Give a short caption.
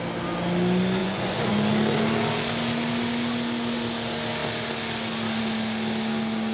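John Deere Pro Stock pulling tractor's turbocharged diesel engine running at high, steady revs under full load as it drags the weight-transfer sled down the dirt track.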